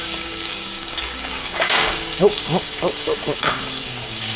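Fried rice sizzling steadily in a hot pan while chopped onions are scraped off a wooden cutting board back into it. A sharp clack comes about two seconds in, then a few short sounds that rise and fall in pitch.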